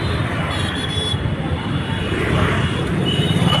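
Heavy road traffic at a busy city junction: a steady mix of engines and tyre noise from cars and motorbikes. Thin high-pitched tones come through briefly about a second in and again near the end.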